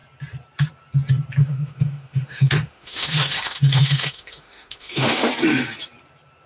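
Foil trading-card pack wrappers crinkling in two bursts as they are handled, after a few sharp clicks.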